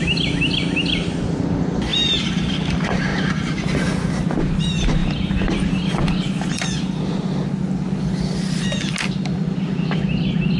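Songbirds calling: a quick run of rapid high chirps at the start and again near the end, with a few single chirps in between, over a low steady hum. A few sharp clicks, the loudest one about nine and a half seconds in.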